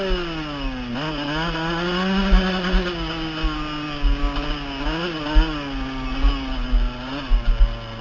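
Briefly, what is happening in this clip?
Off-road motorcycle engine revving up and down as the throttle is worked.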